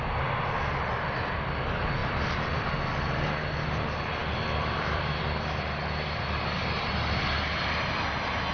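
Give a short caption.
The four turbofan engines of a Lockheed C-5 Galaxy on landing approach.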